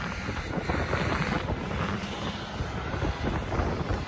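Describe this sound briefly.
City street ambience: steady low traffic rumble, with wind buffeting the microphone.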